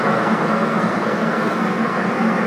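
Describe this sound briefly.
A 3 kW electric kettle heating water, a steady rushing hiss as the water works toward the boil.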